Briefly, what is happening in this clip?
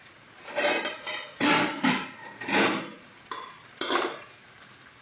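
A metal spoon clattering and scraping against a frying pan as cooked rice is added onto the vegetables: a string of sharp clinks and scrapes, several in quick succession.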